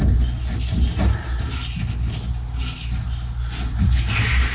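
Threaded metal pipe nipple being screwed by hand into the drain fitting in the wall: a few light knocks and scraping of the threads, over a steady low hum.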